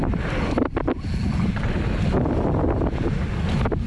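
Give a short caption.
Wind buffeting the microphone of a camera on a mountain bike riding fast down a hardpacked dirt jump trail, with tyre rumble on the dirt and a few sharp knocks, such as the bike landing off jumps.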